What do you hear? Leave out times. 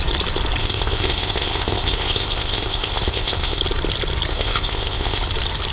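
Steady trickle of running water, even and unbroken.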